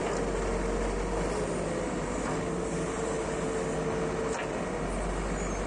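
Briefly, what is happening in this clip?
Backhoe loader's diesel engine running steadily while the rear backhoe digs soil, its note wavering a little with the work, with a few sharp knocks.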